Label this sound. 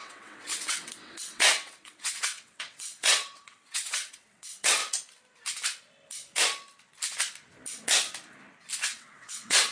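airsoft gun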